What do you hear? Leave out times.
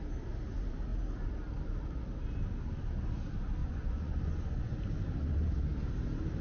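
City street ambience: a steady low rumble of traffic and car engines.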